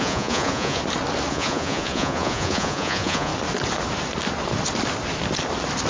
Sound effects > Human sounds and actions
Walking on wet asphalt. This sound was recorded by me using a Zoom H1 portable voice recorder. Tempo 141 bpm.
asphalt, foot, footsteps, steps, Walking, wet